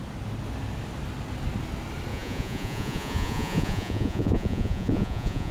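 Cars driving past on a road, their noise swelling as one goes by, with two loud low thumps about four and a half and five seconds in.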